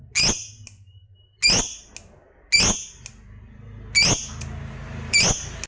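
Lovebird giving five loud, sharp, high calls, one about every second and a bit, each one short. The sound cuts off suddenly just before the end.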